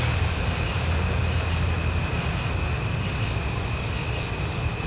Soundscapes > Nature
NightFallNhood version 2 9 28 2025
A peaceful, calming outdoor small-town soundscape. This was recorded on September 8 2025 at 7:30 at night in a small Midwestern Town. For my equipment, I used a dynamic microphone; the Heil PR40 going into my Sound Devices MixPre 3 version ii. Since it is a dynamic microphone I had my gain cranked to 73 decibels. But, once again the pristine Sound Devices Preamps were up to the task. Towards the end of this recording, some crickets come a little bit closer to the microphone and you can hear them, layered over the surrounding nightscape. These handsome critters begin their singing at 14 minutes and 5 seconds into this Mono recording. Enjoy this slice of Sunday night outside quiet. In this world we live in, I strongly believe quiet, like this, is a necessity.
Crickets, Field-Recording, Nature, Night, Peaceful, Small-Town, Soothing